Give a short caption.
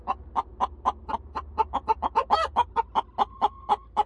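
Hens clucking in long, rapid runs.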